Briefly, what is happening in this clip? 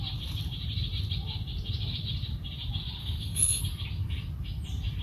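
Tropical forest ambience: a steady, high-pitched, finely pulsing chorus of calling animals over a low rumble, with a few brief high chirps.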